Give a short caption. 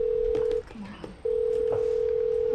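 Phone ringback tone heard through the handset.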